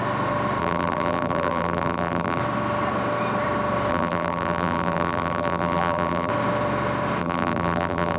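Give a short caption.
Passenger ferry's engine running steadily under way, heard on board: a constant low drone with a steady whine over it.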